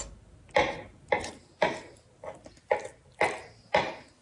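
Kitchen knife chopping a boiled egg on a wooden cutting board: a series of sharp knocks of the blade against the board, about two a second.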